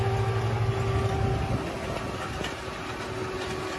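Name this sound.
motor grader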